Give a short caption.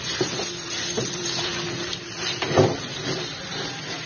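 Minced chicken sizzling in oil in a nonstick wok, with a steady hiss. A silicone spatula stirs and scrapes through the meat in short irregular strokes.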